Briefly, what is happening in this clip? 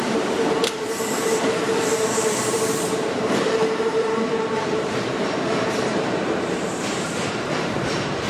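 Kintetsu 21000 series Urban Liner Plus express train pulling out and running off into the tunnel.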